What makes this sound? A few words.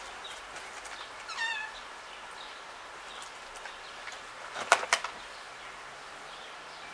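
cat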